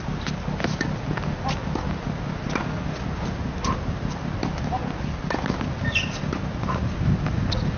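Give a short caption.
Tennis rally.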